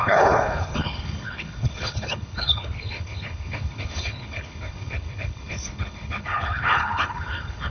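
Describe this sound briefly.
American pit bull terrier giving a drawn-out whine that falls and wavers in pitch.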